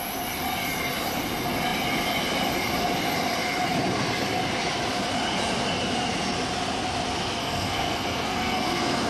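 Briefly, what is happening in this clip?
Long container freight train rolling past at speed: a continuous wheel-on-rail rumble with steady high ringing tones from the wagons' wheels.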